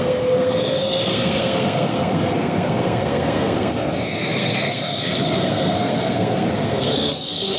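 A go-kart running at speed, its motor giving a steady tone that rises and falls slightly, with a high squeal that comes and goes.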